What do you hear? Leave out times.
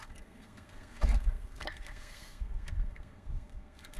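A shovel working in a waterlogged privy pit: muddy water sloshing and gurgling, with scrapes and clicks of the blade in the mud and debris.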